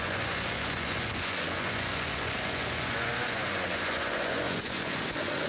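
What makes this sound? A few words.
chainsaw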